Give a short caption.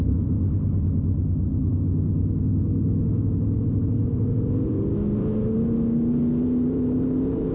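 Sport mod dirt race car's V8 engine heard from inside the cockpit, running steadily at low speed.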